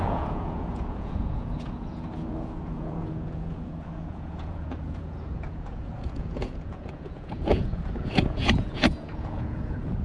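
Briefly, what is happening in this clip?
A heavy diesel engine idling with a steady low hum.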